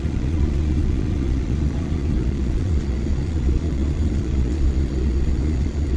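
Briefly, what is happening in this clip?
Steady low rumble of engine and airflow noise inside an airliner's cabin as it descends to land.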